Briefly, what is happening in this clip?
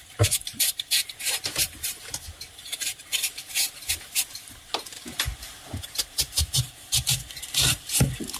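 Wide-bladed kitchen knife peeling and scraping a yellow cucumber: a long run of faint, quick scraping strokes, with the occasional sharper knock of the blade on the wooden cutting board.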